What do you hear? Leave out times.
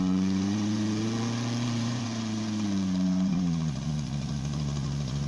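Off-road vehicle's engine revving.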